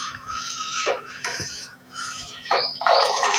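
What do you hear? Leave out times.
Custard powder mixed in water trickling faintly in a thin stream into hot milk in a steel saucepan, with a few light clinks of a steel ladle against the pan.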